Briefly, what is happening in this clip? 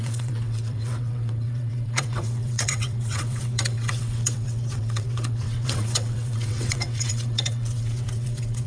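Light metallic clicks and clinks from a chain press tool and the steel timing chain as the tool's screw is turned to push the connecting link through the chain.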